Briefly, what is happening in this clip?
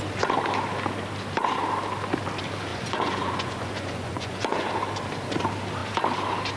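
Tennis balls struck by rackets in a rally.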